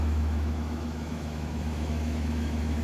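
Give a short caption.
Heavy diesel engines of a wheeled excavator and dump trucks running steadily, a deep low rumble.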